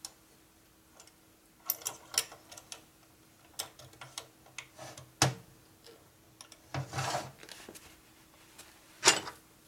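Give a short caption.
Irregular metal clicks and clunks from a 1942 Harley-Davidson WLC transmission's shifter mechanism as the shift shaft is worked through the gears on the bench.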